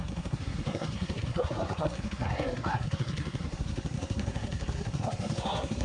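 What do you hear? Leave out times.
2017 Honda Grom's single-cylinder 125 cc four-stroke engine running through an Arrow X-Kone exhaust, revving up and down as the bike rides a muddy trail.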